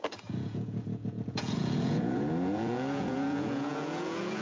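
Two-stroke snowmobile engine firing unevenly, then revving up with a rising pitch that levels off into a steady drone.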